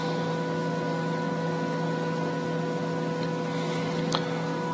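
Steady low hum made of several fixed tones, with a faint click about four seconds in.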